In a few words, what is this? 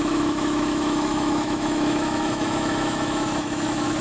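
air compressor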